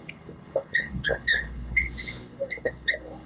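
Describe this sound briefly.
Dry-erase marker squeaking on a whiteboard while writing: many short, high squeaks in quick runs, mixed with a few scratchy strokes.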